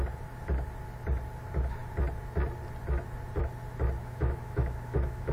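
Computer keyboard keys tapped over and over in a steady rhythm, about two presses a second, each a soft click with a dull thump: Control-Z being pressed again and again to undo steps. A constant low electrical hum runs underneath.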